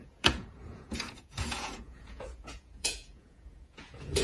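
Hollow 3D-printed plastic case halves clicking and knocking as they are handled and set down on a cutting mat: a handful of short sharp knocks, the sharpest about half a second in and another about three seconds in.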